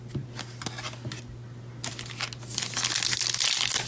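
A few light taps of cards being handled, then from about two and a half seconds in, the foil wrapper of a Panini Contenders football card pack crinkling loudly as it is torn open.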